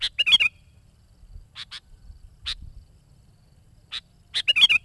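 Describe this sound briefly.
Sooty-headed bulbul singing in a loud, full-voiced way: short bright whistled notes come scattered through.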